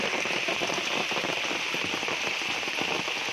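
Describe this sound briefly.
Steady rain falling on dense tropical foliage and a flooded dirt path: an even hiss with scattered louder drips.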